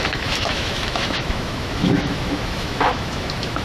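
Over-ear headphones being unfolded and handled: scattered faint clicks and soft rustles, a dozen or so small ticks spread through the few seconds.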